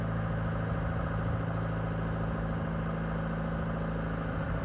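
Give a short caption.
John Deere 5093E tractor's four-cylinder diesel engine running steadily.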